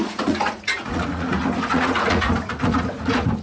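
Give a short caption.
Water splashing and sloshing in repeated surges as sand is dug and scooped out of the water at the bottom of a concrete-ringed well shaft.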